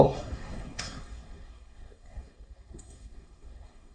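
A sharp click about a second in, then two faint clicks near the end: keys and mouse buttons clicked at a computer as terminal commands are entered.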